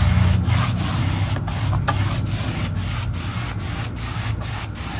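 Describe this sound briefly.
Paintbrush brushing emulsion paint back and forth across a model aircraft wing in quick repeated strokes.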